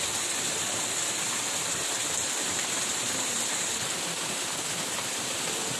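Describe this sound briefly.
Steady rush of muddy floodwater flowing fast past a dirt bank.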